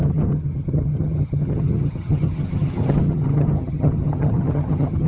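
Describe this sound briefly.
Strong wind buffeting the microphone in gusts, a heavy low rumble that rises and falls, over the wash of storm surf breaking on the beach.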